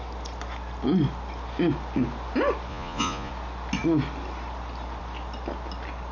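A woman's short hummed "mm" sounds while chewing food, about half a dozen brief rising-and-falling hums, with a few light clicks of a metal fork on a plate.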